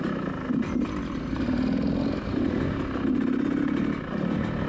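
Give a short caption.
Yamaha YZ125X two-stroke dirt bike engine running and revving up and down on the trail.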